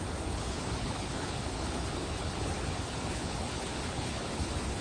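Fryingpan Creek's white water rushing down a rocky cascade: a steady, full noise of falling water.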